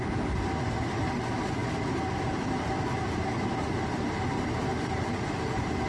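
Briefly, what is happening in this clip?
Steady machine-like hum and hiss with two faint, unchanging high tones.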